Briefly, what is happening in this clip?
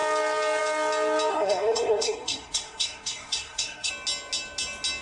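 EMD GP9 diesel locomotive sounding its multi-chime air horn in the grade-crossing pattern: long, long, short, long.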